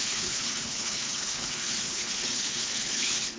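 Hose-fed compressed-air spray gun hissing steadily as it sprays paint onto a stretched backdrop; the spray cuts off about three seconds in.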